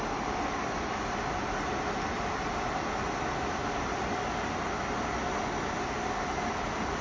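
Steady in-flight cabin noise of an Airbus A340-600 airliner: an even rush of airflow and engine noise.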